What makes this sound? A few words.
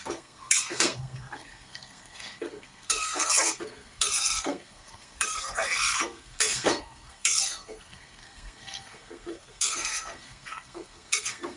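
spatula stirring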